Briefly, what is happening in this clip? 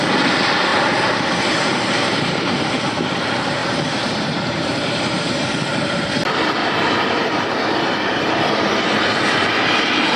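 Steady, unbroken drone of heavy machinery from a sand compaction pile vessel at work.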